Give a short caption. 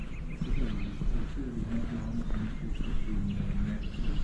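Small birds chirping in short, quick trills, with people's voices underneath.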